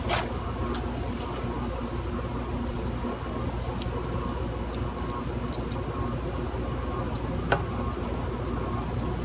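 A few light clicks and taps of small screws and hardware being handled on an electric guitar body while the pickguard is refitted: a cluster about halfway through and a sharper click near the end. Underneath runs a steady low hum.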